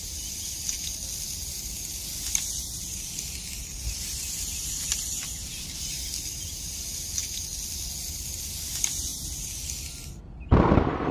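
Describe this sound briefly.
A small metal spoon scraping and scooping through dry sand.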